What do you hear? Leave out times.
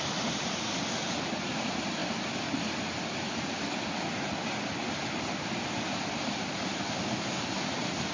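Rain and rainwater runoff rushing along a wet paved road and its roadside verge, a loud steady hiss.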